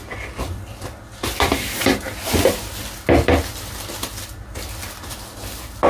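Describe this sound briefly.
Plastic cling film being pulled off its roll, torn and stretched over a plastic mixing bowl of dough: irregular crinkles, crackles and rips.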